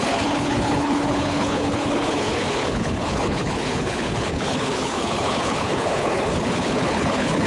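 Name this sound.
train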